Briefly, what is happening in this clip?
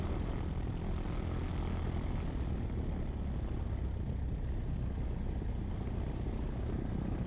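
Piper Cherokee's four-cylinder Lycoming engine and propeller running steadily, heard from outside the airframe at the tail.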